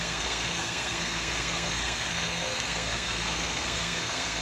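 Steady hissing noise of a pot of santol in coconut milk boiling on the stove.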